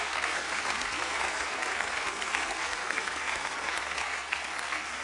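Studio audience applauding: dense, steady clapping that holds at an even level and thins slightly near the end.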